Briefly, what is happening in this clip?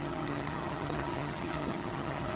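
Steady drone of machinery running, with a constant hum and a low rumble of wind on the microphone.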